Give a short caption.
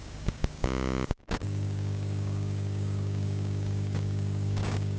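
Analog TV static hiss with a couple of clicks.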